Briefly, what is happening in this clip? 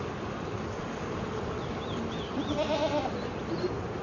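Honey bees buzzing steadily at a hive entrance.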